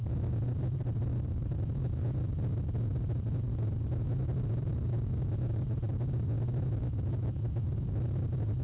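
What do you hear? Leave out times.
Loud, steady low rumble that holds unchanged throughout.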